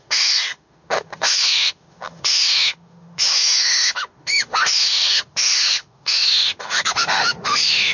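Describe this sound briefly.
A flock of apostlebirds calling close by: harsh, rasping calls one after another, several birds overlapping.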